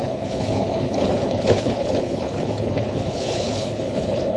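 Vehicle driving over a rough unpaved gravel road: steady engine and tyre rumble with a few scattered knocks and rattles, and a short hiss about three and a half seconds in.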